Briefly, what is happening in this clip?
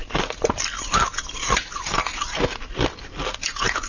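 Thin clear ice cubes being bitten and chewed, a fast, unbroken run of crisp crunches and cracks.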